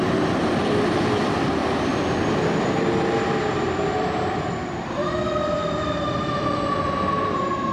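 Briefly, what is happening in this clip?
Fire engine on an emergency call, its siren sounding over the diesel engine as it pulls away. The siren's pitch wavers up and down.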